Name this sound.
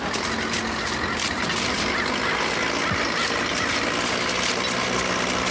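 hum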